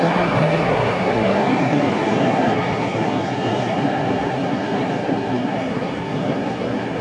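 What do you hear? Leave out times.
DB ICE train pulling out of the station.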